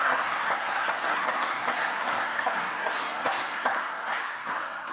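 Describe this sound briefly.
Table tennis balls clicking and pinging on tables and bats, from more than one game at once.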